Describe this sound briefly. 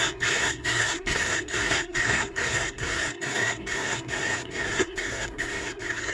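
Homemade small CNC lathe cutting a metal workpiece.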